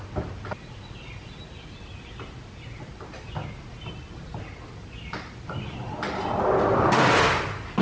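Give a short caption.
Aggressive inline skates rolling on a concrete floor with scattered clicks and knocks.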